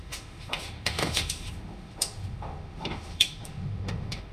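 Scattered light clicks and knocks of a plastic twist throttle being handled and fitted onto a handlebar, with a screwdriver being set into its clamp screw; the sharpest knock comes about three and a half seconds in.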